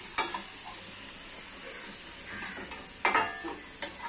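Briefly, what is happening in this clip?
Chopped carrots and beans with masala sizzling in oil in a stainless steel kadai while a steel spatula stirs them.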